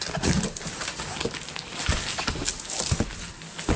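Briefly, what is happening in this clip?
Paper and plastic wrapping crinkling as a wrapped item is handled.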